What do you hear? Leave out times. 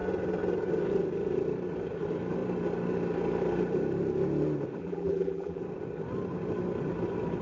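A motor vehicle's engine running steadily as it drives along a forest road.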